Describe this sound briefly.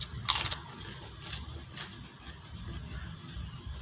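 Close-up mouth sounds of a person chewing a hand-fed mouthful of grilled chicken and rice.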